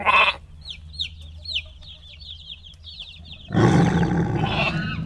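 Birds calling: a loud short squawk, then a run of quick, high, falling chirps, then a louder, denser clamour of calls from about four seconds in.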